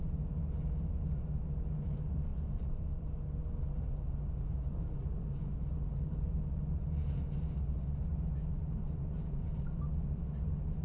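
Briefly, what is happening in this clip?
Steady low drone of a bus's engine and road noise heard from inside the moving bus.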